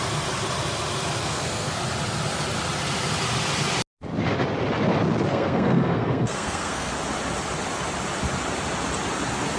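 Steady rushing noise of floodwater and heavy rain. About four seconds in it cuts off for a moment, followed by rain with a low rumble of thunder for about two seconds. It then switches suddenly back to steady rain and running water.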